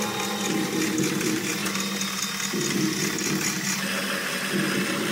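Small LEGO electric motors of a model drill press running with a faint whine. Its pitch steps to a new level every second or so.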